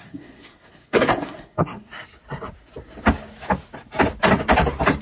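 Wooden workpieces handled and knocked together as a tenon is fitted into its mortise: a scatter of sharp wood knocks, with some rubbing between them and a quick cluster of knocks near the end.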